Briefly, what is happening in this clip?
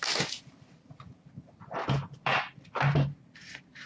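Plastic shrink wrap being torn and crumpled off a trading card box.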